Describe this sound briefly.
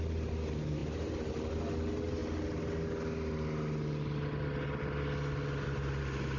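Motorhome engine running loud in the cab with its engine cover open while the van is driven through a flooded street.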